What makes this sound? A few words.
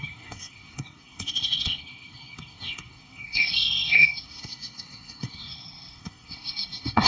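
birdsong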